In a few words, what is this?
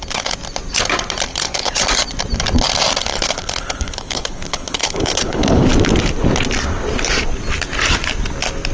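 fire starter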